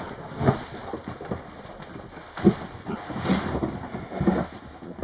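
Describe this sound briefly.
Tamworth sow grunting and snuffling as she roots her snout through straw bedding, with the straw rustling, in short, irregular bouts.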